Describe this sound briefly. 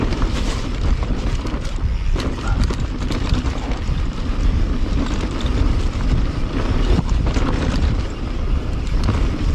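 Wind rushing over the camera microphone as a YT mountain bike rolls down a dirt singletrack, with tyre noise and scattered knocks and rattles from the bike over rough ground.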